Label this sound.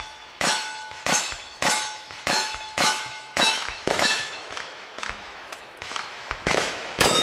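gunshots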